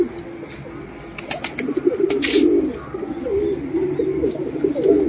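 Domestic pigeons cooing, a low wavering burble that starts about one and a half seconds in and runs on nearly to the end, with a few sharp clicks and a brief hiss in the middle.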